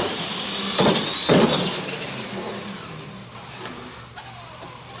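Electric RC monster trucks launching off the start line, their motors whining high as they accelerate, with heavy thumps as the trucks bounce over the launch ramps at the start, about a second in and about one and a half seconds in. The whine then fades as they run away.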